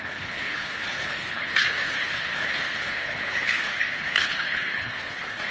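Ice hockey rink game sound: a steady hiss of skates and play on the ice, broken by sharp clacks of sticks and puck, the loudest about two seconds in and another a little past four seconds.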